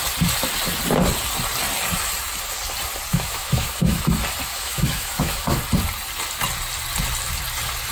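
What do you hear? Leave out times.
Squid and kimchi sizzling in a nonstick frying pan while being stir-fried with a silicone spatula, which knocks and scrapes against the pan.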